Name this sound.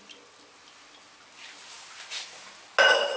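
pouring water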